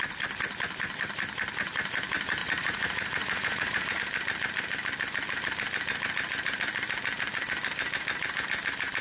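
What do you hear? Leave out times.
Homemade syringe compressed-air engine running at a steady speed: a fast, even rhythm of short air puffs and clicks, one with each stroke of the syringe piston, as the jar-lid flywheel spins.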